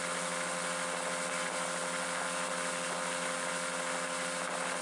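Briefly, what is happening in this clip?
Mercury 200 outboard motor running at a steady high speed while towing a barefoot water skier, its engine note unchanging, over the hiss of spray and wake.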